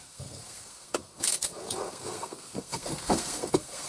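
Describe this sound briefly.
Inside a parked car: a few sharp clicks and knocks.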